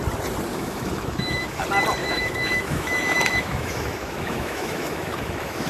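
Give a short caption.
Wind noise buffeting the microphone at the waterside.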